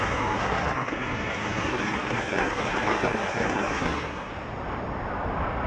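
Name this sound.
wind noise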